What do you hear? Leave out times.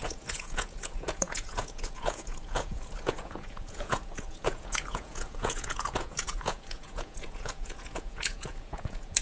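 Eating with the mouth close to the microphone: crunchy chewing of spicy bibimbap with bean sprouts, cucumber and radish, with a metal spoon clinking and scraping against a stainless steel bowl.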